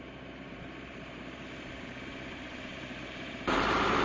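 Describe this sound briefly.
A motor vehicle's engine running steadily.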